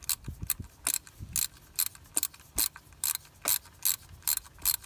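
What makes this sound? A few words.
ratchet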